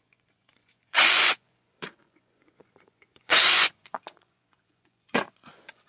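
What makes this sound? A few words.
cordless drill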